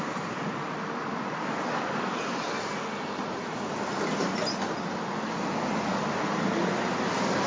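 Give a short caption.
Moving city bus heard from inside: steady engine and road noise.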